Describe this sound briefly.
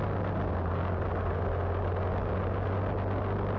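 Racing kart engine running hard on a dirt oval, close up from the kart, over a steady rush of wind and tyre noise.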